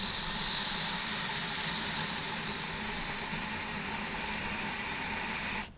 Water spray gun 2
Water gun garden hose